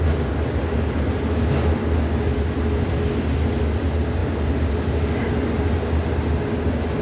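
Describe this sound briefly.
Boat's engines running with a steady low drone and hum, heard on board the vessel.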